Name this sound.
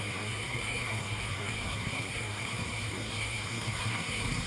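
quadcopter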